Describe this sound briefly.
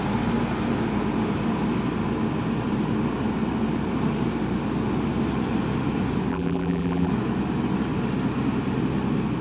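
JCB 3DX backhoe loader's four-cylinder diesel engine running steadily under load while the front bucket pushes and levels soil.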